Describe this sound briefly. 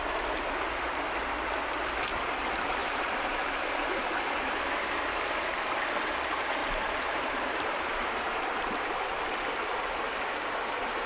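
Shallow stream running over a stony bed: a steady rush and burble of water.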